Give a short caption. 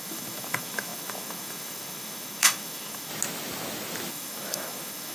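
Small flat-head screwdriver prying at the seam of a TomTom XL GPS unit's plastic casing.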